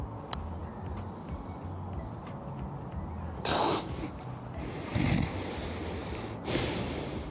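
Low outdoor background with a single faint click about half a second in and three short breathy noises: the loudest about three and a half seconds in, another about a second and a half later, and a longer one near the end.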